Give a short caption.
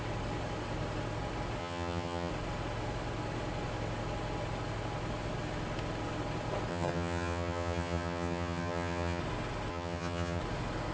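2016 Mazda CX-5 idling, a steady low hum heard from inside the cabin.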